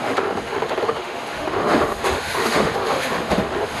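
Dunajec river water moving around a wooden rafters' raft, with wind buffeting the microphone: a dense, uneven rushing noise.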